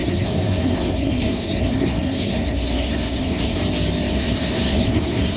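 Aquarium pump running with a steady hum, under a constant hiss of water and air bubbles.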